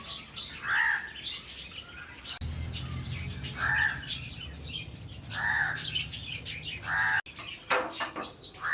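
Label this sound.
parrot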